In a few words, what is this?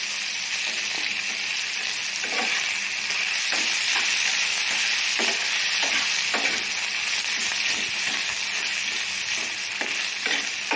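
frying pan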